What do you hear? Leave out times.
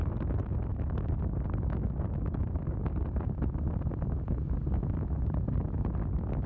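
Speedboat engine running at a steady hum.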